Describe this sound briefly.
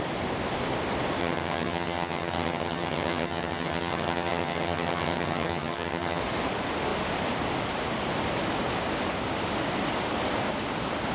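A fast mountain river rushing over boulders in whitewater rapids: a loud, steady rush of water with no breaks.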